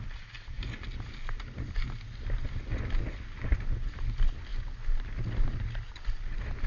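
Wind buffeting the camera microphone during a ski descent, a fluttering low rumble, with skis scraping and chattering over snow in short sharp ticks and hiss.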